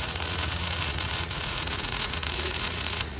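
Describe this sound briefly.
Electric arc welding on a car's exhaust pipe, joining in a catalytic converter.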